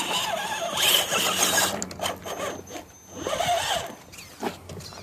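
Electric motor and geared drivetrain of a 1/10-scale Axial SCX10.2 rock crawler whirring as it is throttled over rock, the pitch rising and falling with the throttle. There is a long burst over the first two seconds and a shorter one about three and a half seconds in.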